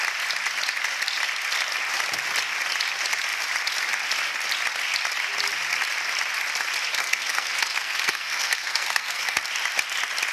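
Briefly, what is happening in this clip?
Audience applauding steadily in a concert hall, with one pair of hands clapping close to the microphone.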